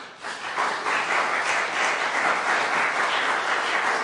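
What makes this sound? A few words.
audience applause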